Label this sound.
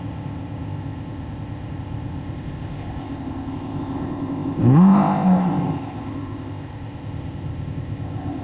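car engine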